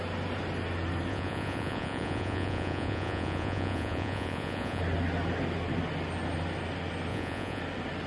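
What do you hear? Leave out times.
Vehicle engine running, first in a few short edited stretches.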